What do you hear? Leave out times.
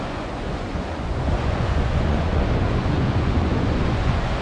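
Sea surf washing over rocks and the shore, a loud steady rush with wind rumbling on the microphone.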